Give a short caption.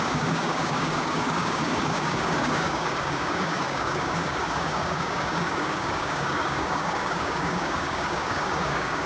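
River water flowing, a steady rush with no pauses.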